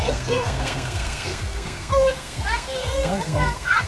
Bestensee, Pätzer Hintersee, lake ambience with kids at the bathing place
(Sony PCM D50, Primo EM172)